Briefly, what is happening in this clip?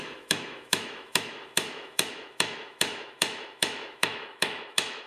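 Small steel-headed hammer tapping a thin wooden wedge into the top of a stool leg's through-tenon, wedging the joint tight.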